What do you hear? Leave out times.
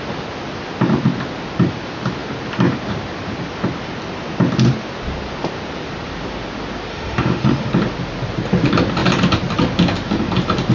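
Small precision screwdriver clicking and scraping against the screws and metal bracket inside an opened white MacBook: scattered single light taps.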